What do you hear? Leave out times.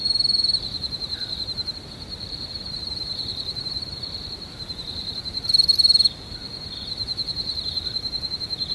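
Crickets chirping in a continuous high, rapidly pulsing trill, with a few short, louder stretches.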